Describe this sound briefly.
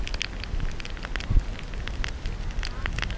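Rain striking the camera's microphone in irregular sharp ticks and crackles, over a low rumble of wind on the microphone.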